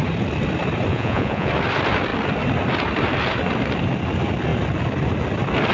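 Wind buffeting the microphone over the steady engine and road noise of a moving two-wheeler.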